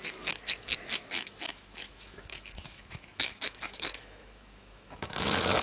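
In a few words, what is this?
comb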